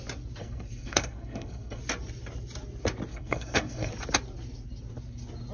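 Footsteps on a hard tiled floor, a sharp click about once a second with a few lighter ticks in between, over a steady low hum of the store's background.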